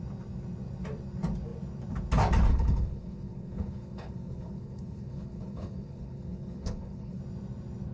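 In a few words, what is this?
room noise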